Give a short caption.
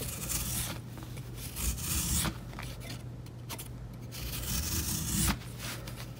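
Snap-off utility knife blade scraping and shaving curls off a dried block of baking soda, chalk and calcium carbonate, in a long run of short strokes at an uneven pace.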